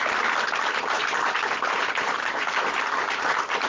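A crowd applauding: many hands clapping in a dense, steady clatter.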